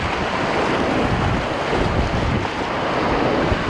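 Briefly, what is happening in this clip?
Whitewater rapids rushing around a kayak running a steep, rocky drop: a loud, unbroken churning rush with uneven surges, water and spray buffeting the action camera's microphone.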